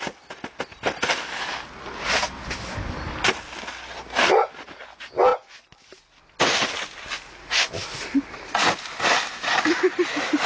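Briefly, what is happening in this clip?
Small dog giving short, sharp barks now and then while scrabbling in snow.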